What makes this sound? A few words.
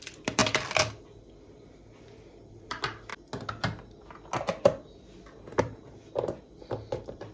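ice cubes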